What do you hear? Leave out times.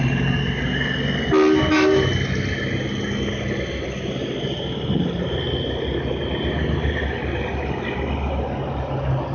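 Semi trucks rolling past with their diesel engines running, sounding their air horns.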